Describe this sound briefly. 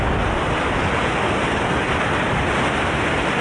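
Mediterranean surf washing onto a sandy beach, a steady rush of breaking waves, with some wind rumbling on the microphone.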